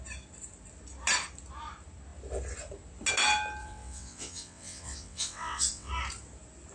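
Stainless-steel dishes clinking as fingers pick food from a plate, with one sharp ringing clink about three seconds in, and soft chewing sounds in between.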